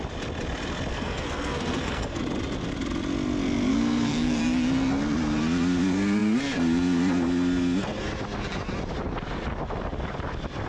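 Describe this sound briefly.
300cc two-stroke enduro motorcycle engine under way. It revs up hard several times, its pitch climbing and dropping back as it accelerates through the gears, and runs more steadily in between.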